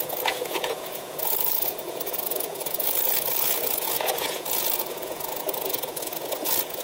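Fine-tip POSCA paint marker rubbing across paper while filling in colour: a series of faint, scratchy strokes that come and go.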